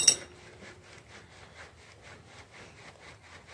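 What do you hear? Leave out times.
A threaded steel pin, packed behind with grease and wrapped in Teflon tape, is screwed by hand into the clutch hub's threaded bore, making faint rubbing and small ticks. It is tightened to build grease pressure behind the clutch.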